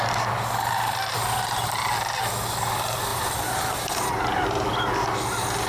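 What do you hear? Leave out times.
A flock of sandhill cranes calling in flight, many rolling calls overlapping in a continuous chorus that sounds almost Jurassic.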